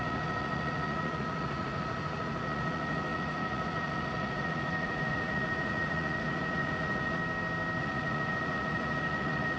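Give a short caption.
Steady hum and hiss with several constant high whining tones, unchanging throughout.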